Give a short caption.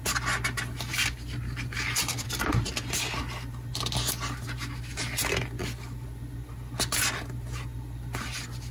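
Pages of a printed paperback booklet being turned by hand, one after another, each turn a short paper rustle or flap at an uneven pace.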